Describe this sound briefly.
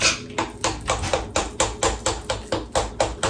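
A utensil stirring thick red velvet cake batter in a glass mixing bowl.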